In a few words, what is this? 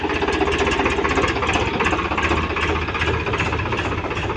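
tractor engine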